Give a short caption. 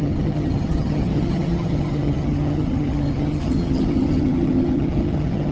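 Inside an Alexander Dennis Enviro 200 MMC single-deck bus under way: steady engine and road rumble with a humming tone that comes and goes and a faint high whine that rises and falls.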